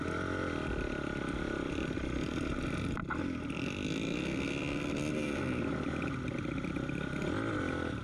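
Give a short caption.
Kawasaki KX250 dirt bike engine revving up and down again and again as it is ridden through mud.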